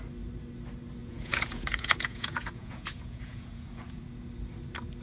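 A quick flurry of small hard clicks and taps from handling, about one and a half seconds in, then a single click and a few more near the end.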